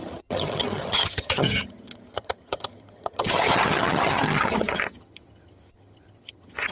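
A car tyre crushes a glass fluorescent tube: a few sharp cracks and tinkles, then a dense burst of shattering, crunching glass lasting about a second and a half.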